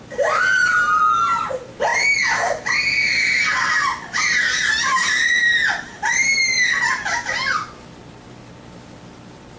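A person screaming, about five long high-pitched screams in quick succession that stop about seven and a half seconds in, played from a video over the room's speakers.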